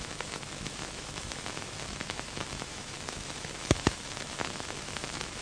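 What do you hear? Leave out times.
Hiss and crackle from an old film's soundtrack, with no programme sound yet.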